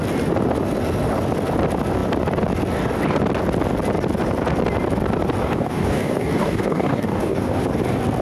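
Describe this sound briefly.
Steady wind rushing over the microphone of a camera on a moving motorcycle, mixed with road and engine noise.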